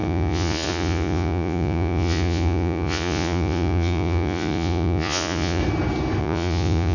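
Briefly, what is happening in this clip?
Fingers handling braided fishing line while tying a knot on a hook.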